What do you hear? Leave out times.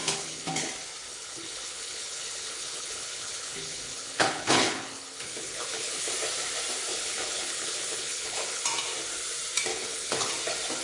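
Green valor beans and tomato sizzling in hot oil in a pressure cooker, just added to a tempering of mustard seeds, cumin and asafoetida.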